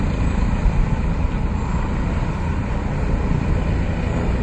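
Helicopter's rotor and turbine engines running, a steady, noisy low rumble with the rotors turning.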